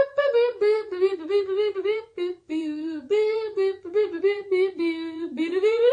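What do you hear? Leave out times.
A woman's voice imitating a saxophone, humming a quick tune of short notes.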